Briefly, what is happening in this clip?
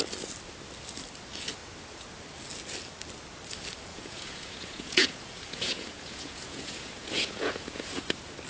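Irregular crunches and scrapes of snow and ice as someone works at an ice-fishing hole.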